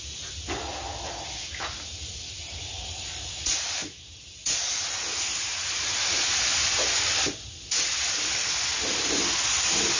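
SprayIt LVLP gravity-feed spray gun spraying primer, its air hiss coming in bursts as the trigger is pulled and released. There is a short pop of air about three and a half seconds in, then two passes of about three seconds each, each starting with a sharp burst of air.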